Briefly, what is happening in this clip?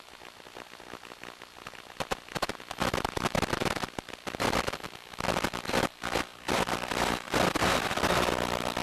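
FPV radio-controlled plane coming down to land in tall grass: a steady low hum from the onboard audio.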